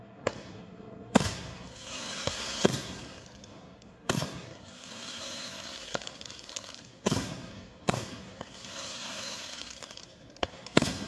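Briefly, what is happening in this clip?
Aerial fireworks: a long run of sharp bangs as shells burst overhead, some singly and some in quick clusters.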